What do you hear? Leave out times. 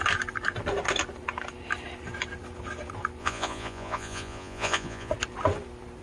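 Plastic-and-metal handling clicks and taps as a phone-holder clamp is screwed onto a tripod head: irregular, with a few sharper clicks among softer ones. A faint steady hum lies underneath.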